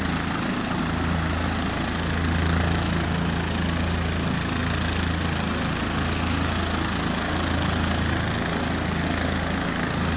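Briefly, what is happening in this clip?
Bell 407 helicopter's turbine engine and main rotor running steadily on the ground ahead of take-off, a loud continuous deep rotor drone over a broad rush of noise.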